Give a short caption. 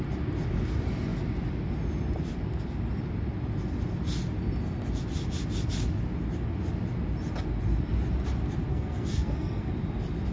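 Wooden pencil scratching on sketchbook paper in short intermittent strokes, over a steady low hum.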